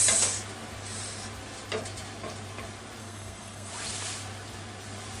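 Shirataki noodles and vegetables sizzling in a frying pan as a wooden spatula stirs them, louder for the first half-second, then a quieter steady sizzle over a low hum. The pan's liquid is being simmered off.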